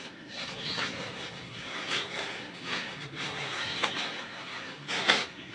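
Crumpled newspaper packing rustling and crinkling as it is handled and pulled out of a cardboard box, with a brief louder crackle near the end.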